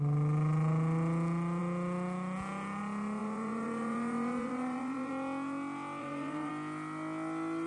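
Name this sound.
car engine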